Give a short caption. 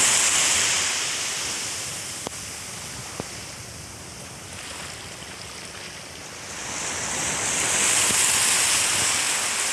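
Small sea waves breaking in the shallows and washing up a sandy beach.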